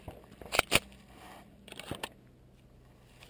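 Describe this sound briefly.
A few sharp clicks and clacks of a 9mm Glock pistol being handled as it is loaded and made ready.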